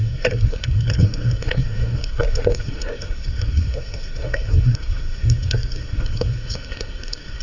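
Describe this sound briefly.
Underwater sound picked up by a submerged camera.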